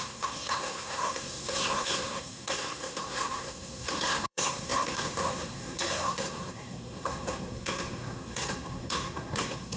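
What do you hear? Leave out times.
A utensil stirring melted butter in a metal pot, clinking against the pot at irregular intervals, with a steady sizzle of hot butter underneath.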